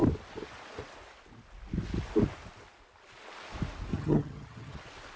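Muffled underwater water noise heard through a camera's underwater housing, with low surging thumps about every two seconds as the diver swims.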